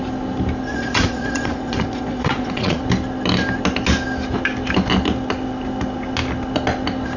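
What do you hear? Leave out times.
Scattered plastic clicks and knocks from a CD player's loading mechanism and disc-clamp assembly being handled and set back in place.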